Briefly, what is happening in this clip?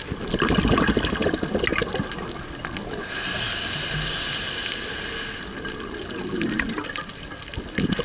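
A scuba diver breathing through a regulator underwater, heard through the camera housing.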